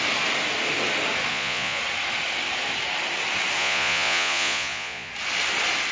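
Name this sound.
fountain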